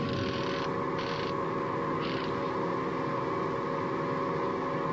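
A steady drone of several held tones from the film's sci-fi soundtrack, with three short hissing bursts in the first two and a half seconds.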